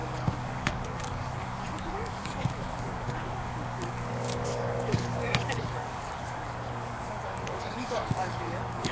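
Outdoor ambience of indistinct, distant voices over a steady low hum, with scattered sharp thuds now and then.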